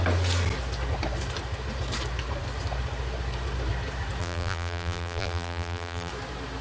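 A wooden spatula scraping and tapping against a metal wok as a thick tomato stew is stirred at a simmer, with a few sharp clicks from the spatula hitting the pan. Under it runs a steady low hum that turns rougher about half a second in.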